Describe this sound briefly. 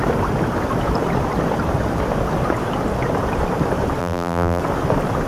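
Water from a handheld shower head spraying steadily onto a tiled wall and shower tray: an even rushing hiss of falling water with a low rumble underneath.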